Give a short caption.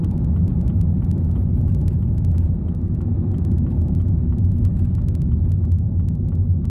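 Van engine and road noise heard from inside the cab while driving, a steady low rumble.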